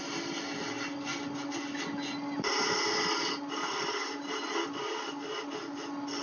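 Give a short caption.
Small benchtop wood lathe running with a steady hum while a hand-held turning tool cuts a spinning vase blank glued up from colored wood panels: a continuous scraping hiss of wood being cut. The scraping breaks off briefly several times as the tool lifts from the wood.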